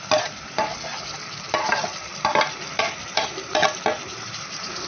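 Onions and spice pastes sizzling in hot oil in a pan, with a metal spoon clicking and scraping about eight times as ginger paste is scooped from a bowl into the pan.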